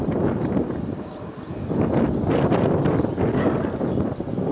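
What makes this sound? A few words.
ambient noise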